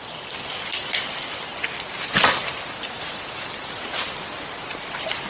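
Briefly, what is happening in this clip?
Heavy bags being carried and put down close by: a couple of sharp knocks.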